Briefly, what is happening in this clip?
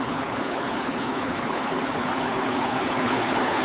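A Montreal Metro Azur train on rubber tyres pulling into a station. A rushing noise builds as it arrives, and a falling whine follows as it slows to a stop.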